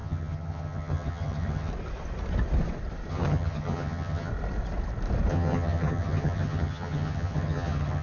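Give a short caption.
Inside a car driving a rough, unpaved mountain road: a steady low rumble of engine and tyres that swells and eases, with occasional knocks and jolts from the bumps.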